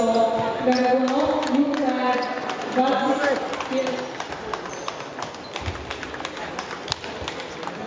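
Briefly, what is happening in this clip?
Table tennis balls ticking off paddles and tabletops during rallies, a string of short, sharp, irregular clicks, with play at several tables in the hall overlapping.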